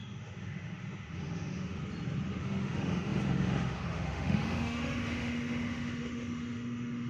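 A motor vehicle's engine running nearby, growing louder and settling into a steady hum about halfway through.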